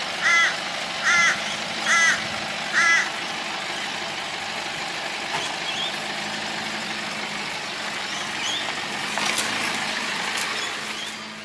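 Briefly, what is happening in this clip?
Crow cawing.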